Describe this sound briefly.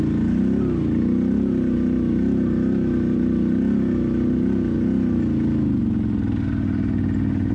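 ATV engine running as the quad is ridden.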